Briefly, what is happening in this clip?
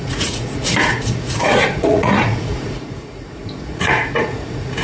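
Kitchen knife slicing garlic and ginger on a wooden cutting board.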